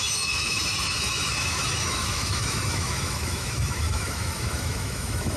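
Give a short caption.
Freight train passing: a steady rumble of wheels on rail.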